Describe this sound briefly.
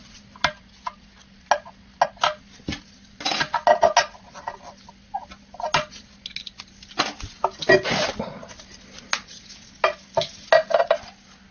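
Metal parts of a small flywheel and generator rig clinking and knocking as they are handled and fitted by hand: an aluminium timing pulley and a small DC motor in its aluminium bracket set against an aluminium base plate.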